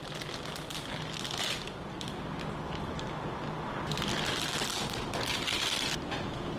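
Crinkling of a foil-lined chocolate-chip bag as the chips are shaken out into a bowl of pancake batter, with a spatula stirring them in. The crinkling is loudest for about two seconds past the middle.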